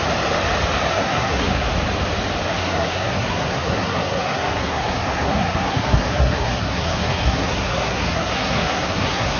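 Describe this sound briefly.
Water pouring over a small concrete dam spillway into the channel below, a steady rushing.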